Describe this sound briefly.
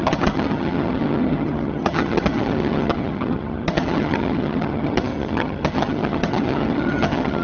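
Fireworks display.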